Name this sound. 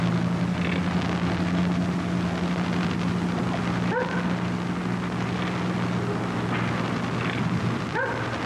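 dog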